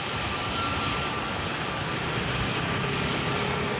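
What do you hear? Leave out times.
Jet airliner engine noise.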